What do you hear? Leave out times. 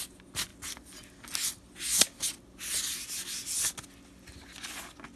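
Irregular rubbing strokes across paper as annatto dye is spread over a sheet.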